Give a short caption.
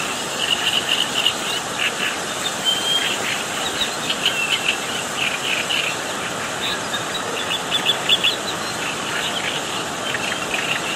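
Small birds chirping in short repeated phrases over a steady open-air hiss.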